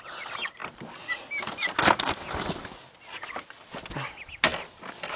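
Turkeys giving short high peeping chirps, with rustling and knocking as birds and crates are handled. A single sharp click, the loudest sound, comes near the end.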